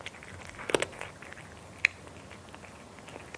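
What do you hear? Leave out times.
A cat eating crunchy food: irregular crunches and small clicks of chewing.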